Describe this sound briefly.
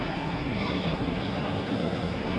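Air-conditioned chair-car coaches of a departing express train rolling slowly past on the next track: a steady rumble and hiss of wheels and running gear.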